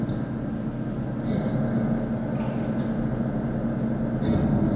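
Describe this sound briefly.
Droning sound track played through a floor loudspeaker.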